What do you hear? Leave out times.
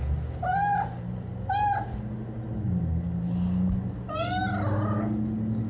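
Kitten meowing in short, high calls.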